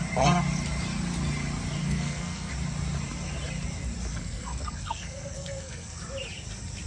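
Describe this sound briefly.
Domestic geese and ducks calling.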